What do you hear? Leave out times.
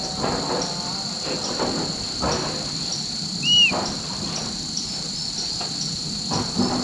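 Steady high-pitched chorus of forest insects.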